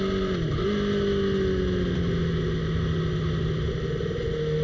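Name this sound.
motorcycle engine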